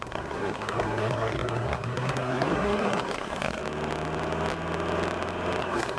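Car engine heard from inside the cabin while driving and accelerating through city traffic, over steady road noise. Its hum steps down in pitch about three seconds in and again near the end as it shifts up through the gears.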